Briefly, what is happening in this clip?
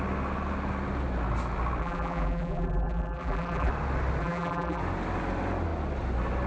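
GAZ-66 off-road truck's engine running as the truck drives slowly through deep mud on large mud tyres.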